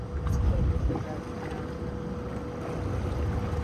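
Steady low rumble of wind and boat noise at sea, with a faint steady hum and a couple of faint clicks.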